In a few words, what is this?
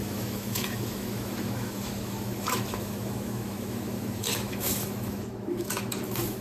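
cooking pot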